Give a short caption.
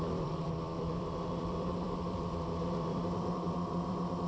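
Blade 350 QX quadcopter's four brushless electric motors and propellers humming steadily in a hover, heard from the camera mounted on the drone. The hum carries a strong low tone that wavers slightly in pitch.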